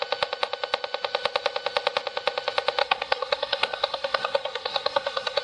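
Handheld RF meter's audio output sounding a WiFi signal: a steady, rapid buzzing pulse of about ten clicks a second, the beacon rhythm of a wireless router.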